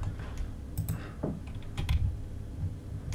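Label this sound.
computer mouse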